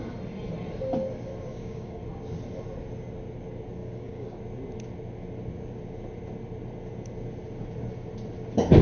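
Running noise heard inside a JR 205-5000 series electric train car: a steady low rumble from the wheels and running gear. About eight and a half seconds in it turns suddenly into a much louder rush of noise.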